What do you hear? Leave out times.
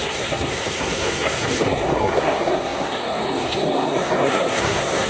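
Pet blaster (high-velocity) dryer on a low setting, blowing air through its hose at a cat's fur: a steady rushing hiss with a faint whine that comes and goes.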